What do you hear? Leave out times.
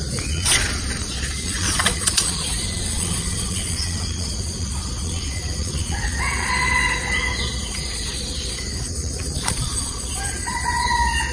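Birds calling and chirping in short scattered phrases over a steady high insect drone, with three sharp clicks.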